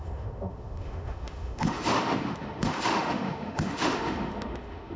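Three shotgun shots about a second apart, each trailing off in a rolling echo, fired by duck hunters.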